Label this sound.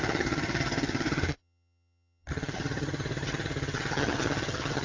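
engine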